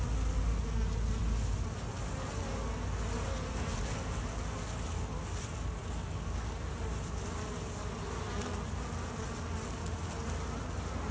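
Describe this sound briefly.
Honeybees buzzing steadily in a dense, continuous hum of many wings at the hive entrance.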